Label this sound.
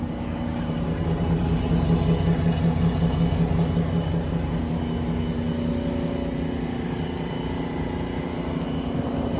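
pickup truck engine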